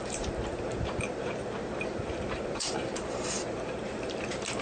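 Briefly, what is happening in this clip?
Wet eating sounds of spaghetti in meat sauce: a mouthful slurped and chewed, with a few short sharp clicks.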